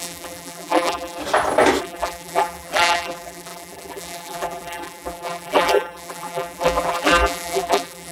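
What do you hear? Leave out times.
Plastic clicks, knocks and rubbing as the SMEG ECF01 coffee maker's internal assembly and red plastic housing are handled and pushed together during reassembly. The knocks come irregularly.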